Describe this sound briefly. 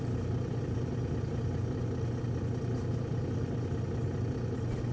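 Mercedes-Benz Citaro Facelift city bus heard from inside the passenger cabin: its diesel engine running steadily with a low hum as the bus drives at low speed.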